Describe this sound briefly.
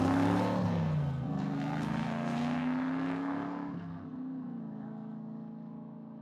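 A car engine running and revving.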